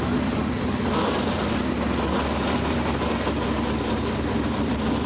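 Pro street four-wheel-drive pulling truck's engine idling steadily at the start of the track, its pitch and loudness holding even.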